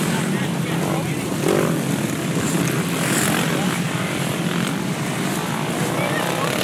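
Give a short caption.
A pack of off-road dirt bikes riding away from a mass race start, many engines running together in one loud, continuous din, with spectators' voices mixed in.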